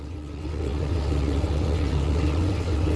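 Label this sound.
machine rumble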